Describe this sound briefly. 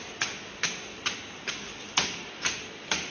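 Footsteps climbing a stairway.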